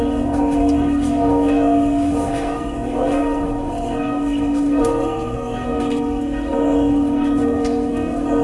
Easter procession around the old town of Ľviv, the former Polish city of Lwów, known elsewhere as Lemberg, in today’s northwestern Ukraine.
Lvivska oblast, Ukraine, 11 April